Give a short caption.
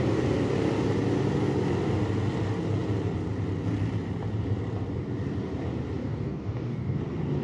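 A pack of Bomber-class dirt-track stock cars racing, their engines running loud and continuous.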